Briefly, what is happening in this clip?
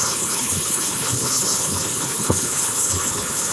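Oxy-acetylene brazing torch flame hissing steadily while brazing a liquid line filter-drier onto copper tubing.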